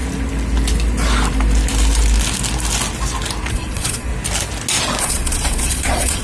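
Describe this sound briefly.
Spatula scraping and knocking against a large metal wok while noodles are tossed.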